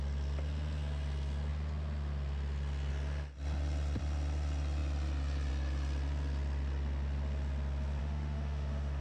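Kubota mini excavator's diesel engine running steadily and loud as the machine backfills a cable trench. The sound drops out briefly about three seconds in.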